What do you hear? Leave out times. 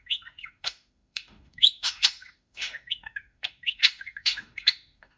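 Budgerigar warbling and chattering at its reflection in a toy mirror, a rapid unbroken stream of short chirps, squeaks and clicks.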